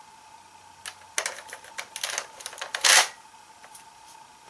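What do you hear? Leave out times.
Plastic clicks and short scrapes as a card is handled and slid into the Dragvisor Zwei toy gun.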